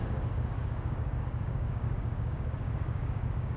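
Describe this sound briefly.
1985 Honda VT250F Integra's 250 cc V-twin running steadily under way, with road and wind noise.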